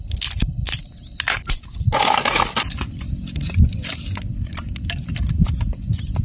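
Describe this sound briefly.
Dry driftwood and sticks being snapped and broken by hand.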